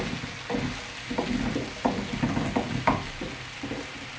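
Chopped onions, celery and carrots sizzling in a frying pan on a gas hob while a spatula stirs them, scraping and knocking against the pan every half second or so.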